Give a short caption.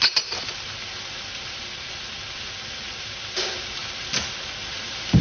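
Meat and vegetables sizzling in a frying pan on the stove.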